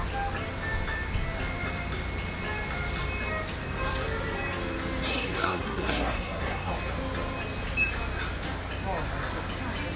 Sec., Heping E. Rd., Da’an Dist. - In the convenience store inside
In the convenience store inside
Zoom H4n+ Soundman OKM II